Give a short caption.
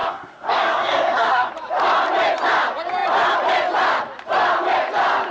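A large crowd shouting a chant in unison, most likely 'bomb', over and over.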